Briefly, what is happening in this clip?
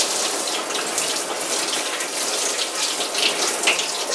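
Kitchen faucet running into a stainless-steel sink while hands rinse garlic chives under the stream, the water splashing over them.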